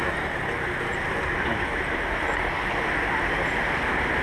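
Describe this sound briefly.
Steady rushing wind noise on a bike-mounted action camera's microphone while riding, mixed with traffic on the road alongside.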